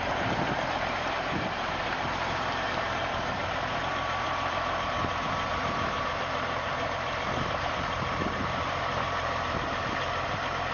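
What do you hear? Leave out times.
Semi truck's Caterpillar C15 inline-six diesel idling steadily.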